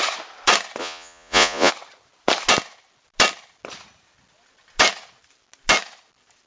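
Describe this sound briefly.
Pistol fired in rapid pairs and strings of shots, with short pauses between strings.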